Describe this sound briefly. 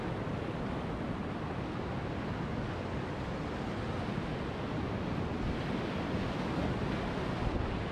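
Whitewater rapids rushing and churning close around a kayak running the rapid, a steady, even wash of water noise.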